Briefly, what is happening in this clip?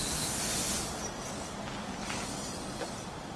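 Steady high-pitched outdoor hiss with faint wavering chirps through it.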